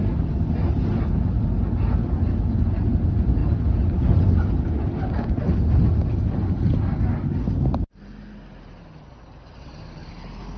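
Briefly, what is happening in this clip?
Inside a 2011 city bus under way: a loud, steady low engine and road rumble from an engine the uploader finds rough and rather noisy.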